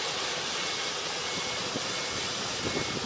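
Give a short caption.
Kubota ER470 combine harvester running as it moves off through standing rice. A steady diesel engine and threshing-machine noise grows gradually fainter as it pulls away.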